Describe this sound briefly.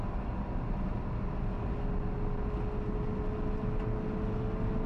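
Alfa Romeo 4C race car's turbocharged four-cylinder engine heard from the cockpit at full throttle, its pitch climbing slowly through each gear and dropping sharply at each upshift.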